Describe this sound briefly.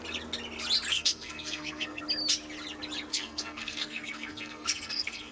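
Budgerigar chick begging while a parent budgie feeds it: a fast run of raspy chirps with short high peeps repeating throughout.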